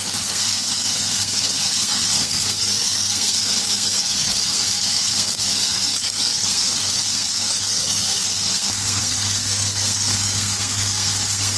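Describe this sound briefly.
A pat of butter sizzling as it melts and foams in hot cooking oil in a stainless steel pot: a steady hiss.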